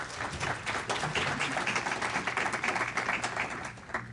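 Audience applauding: a few seconds of dense clapping that begins suddenly and thins out to a last few claps near the end.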